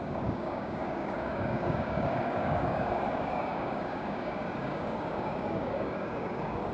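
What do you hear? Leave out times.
Steady rumble of a Garuda Indonesia Airbus A330's jet engines as it rolls along the runway.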